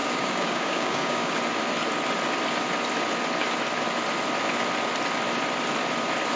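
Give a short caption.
Steady hiss of falling rain, even throughout, with a faint steady tone underneath.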